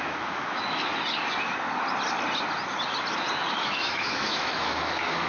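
Short, high chirps of small birds scattered over a steady background hum of traffic; a low engine drone rises in the last second or two.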